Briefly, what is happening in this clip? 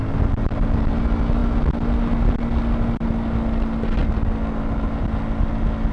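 Honda CBR125R's single-cylinder four-stroke engine, heard on board while riding: it climbs in pitch and drops back several times.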